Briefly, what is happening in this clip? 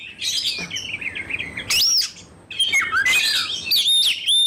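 Oriental magpie-robin (kacer) singing loudly in aggressive 'fighting' mode (tarung): a fast, varied stream of whistles, chirps and gliding notes from its full repertoire, with only brief breaks.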